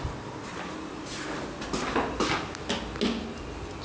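A handful of irregular sharp clicks and knocks in the second half, the loudest about three seconds in, over a low steady room background.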